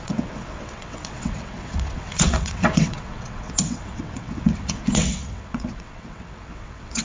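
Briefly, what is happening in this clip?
Light metallic clicks and taps as needle-nose pliers work a wire retaining clip off the pad pins of a Tokico six-piston brake caliper.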